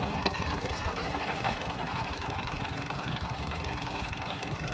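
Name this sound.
tractor engine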